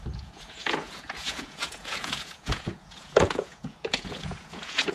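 Irregular knocks, clunks and scuffs of a 15 hp Parsun four-stroke outboard motor being lifted off a small boat's transom and handled, with the loudest knock about three and a half seconds in. Footsteps in the grass sound along with it.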